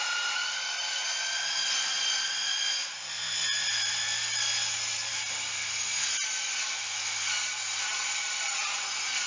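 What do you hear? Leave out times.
Milwaukee 2782-20 dry-cut metal-cutting circular saw running loud as it cuts through a sheet-steel panel, its whine wavering in pitch with the load.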